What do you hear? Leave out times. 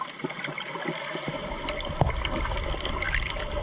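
Underwater water noise picked up by a submerged GoPro in its waterproof housing: a steady, muffled swishing and gurgling.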